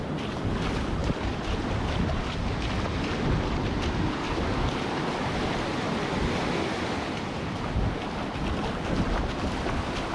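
North Sea surf breaking and washing up the shore, with heavy wind noise on the microphone.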